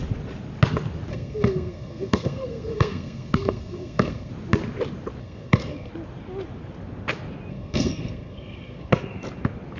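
Basketball dribbled on an asphalt street, a sharp bounce about every two-thirds of a second for several seconds. Just after the start and again about seven and a half seconds in comes a louder, ringing hit of a shot striking the backboard and rim.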